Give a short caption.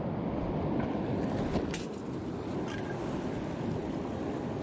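Mountain river rushing steadily, with a few brief clicks or knocks here and there.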